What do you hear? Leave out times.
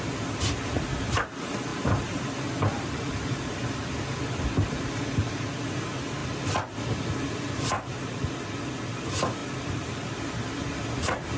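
Chinese cleaver cutting through a white radish and knocking on a plastic cutting board: about ten sharp knocks at uneven intervals, over a steady low hum.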